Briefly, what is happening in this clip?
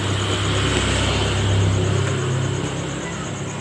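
A motor vehicle passing by.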